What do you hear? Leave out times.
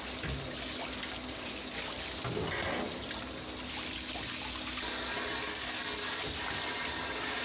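Water running steadily from a kitchen tap.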